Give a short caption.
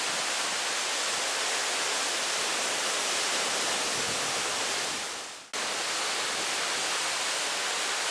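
Tall waterfall plunging into a rocky gorge: a steady, loud rush of falling water.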